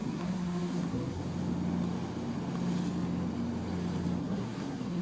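Water bus's engine running steadily under way, heard from inside the passenger cabin: a low drone with a hum that wavers in pitch, over a steady rush of wind and water.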